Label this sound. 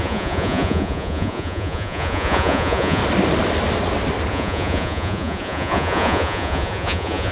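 sea waves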